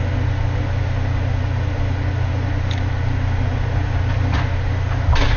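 Screwdriver and radio chassis being handled on a silicone work mat during screw removal: a couple of faint clicks, then one sharp knock with a few smaller taps after it, near the end. A steady low hum runs underneath.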